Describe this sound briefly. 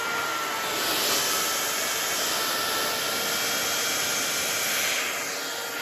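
Small electric air blower running steadily, air rushing from its nozzle over a steady motor whine, pushing wet acrylic paint outward into a bloom.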